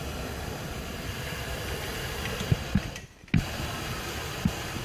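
A hot-air balloon's cold-inflation fan is running steadily, blowing air into the envelope and making a constant rushing noise with a low rumble. A few sharp knocks come around three and four and a half seconds in, and the sound cuts out for a moment about three seconds in.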